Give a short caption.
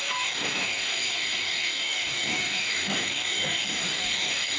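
Metal lathe running while its cutting tool turns the outside of an engine cylinder liner: a steady hissing whine.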